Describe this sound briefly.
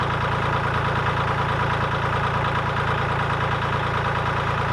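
Compact tractor's engine idling steadily.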